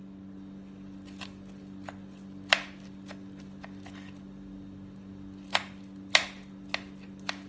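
Kitchen knife cutting through a slab of steamed egg, the blade knocking against the ceramic plate in a string of sharp clicks, loudest about two and a half and six seconds in. A steady low hum runs underneath.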